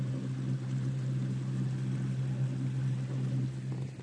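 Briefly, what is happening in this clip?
Inflatable boat's outboard motor running steadily under way, a low even hum over water rushing past the hull.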